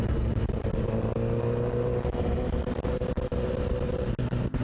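Motorcycle engine running steadily while riding, its note climbing slightly about a second in and then holding.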